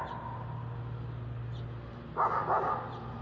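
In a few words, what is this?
dog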